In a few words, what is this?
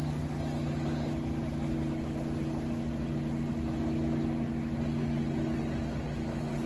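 locomotive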